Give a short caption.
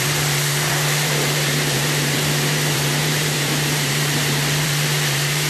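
WashTec SoftCare2 Pro automatic car wash machinery starting up.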